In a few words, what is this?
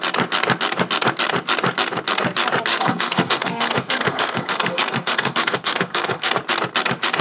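food processor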